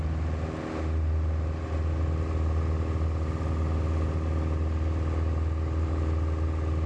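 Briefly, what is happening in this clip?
Single-engine light aircraft's piston engine and propeller running at takeoff power as it rolls down the runway and climbs away, heard from inside the cabin as a loud steady drone.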